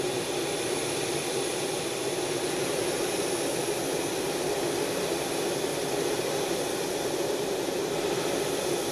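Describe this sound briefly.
Steady drone of an F/A-18F Super Hornet's jet engines and airflow heard inside the cockpit in level cruise, with a faint high whine running through it.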